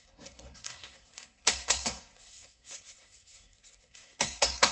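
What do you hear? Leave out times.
Crisp paper banknotes rustling, flicking and crinkling as they are gathered and counted by hand. The sound comes in short irregular bursts, with a few louder rustles at several points.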